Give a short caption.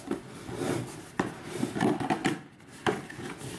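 Cardboard game box being handled and its lid worked open: cardboard rubbing and sliding, with several sharp knocks and taps against it.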